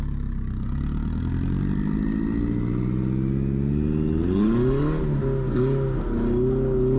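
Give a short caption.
Turbocharged KA24DE four-cylinder of a Nissan 240SX, heard from inside the cabin.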